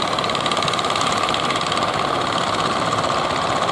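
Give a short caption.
Fishing boat engine running steadily under way, a rapid even beat with no change in speed.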